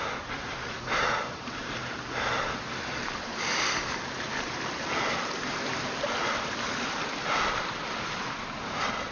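A hiker moving along an overgrown brushy trail: rustling of leaves and steps, in regular swells about every second and a half over a steady noisy hiss.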